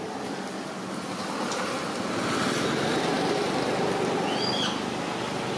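Street traffic noise: a vehicle passing close by, swelling from about two seconds in and easing off after about four seconds. A short high chirp comes near the end.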